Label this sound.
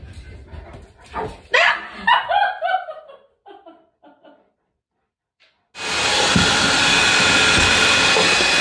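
vacuum cleaner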